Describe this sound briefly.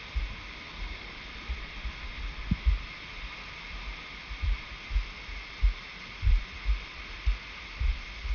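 Steady hiss of a rushing mountain stream, overlaid by irregular low thuds from a body-worn action camera jostling as its wearer clambers down rock.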